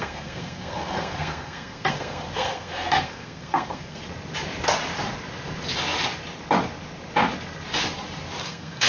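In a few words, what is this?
circular saw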